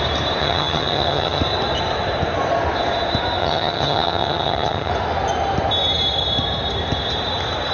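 Basketball game sounds in a large gym: a basketball dribbling and thudding on the hardwood court among a steady din of player and spectator voices. A thin, steady high-pitched tone sounds in long stretches, breaking off for a moment about three seconds in and again near the end.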